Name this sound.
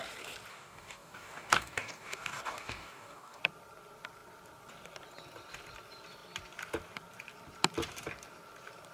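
wood handling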